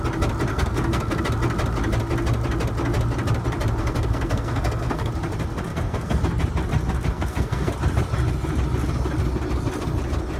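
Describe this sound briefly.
Wallis & Steevens steam traction engine running under load while hauling a Lancashire boiler, its motion and gearing clattering with a fast, even beat over a steady low rumble, heard from on the footplate.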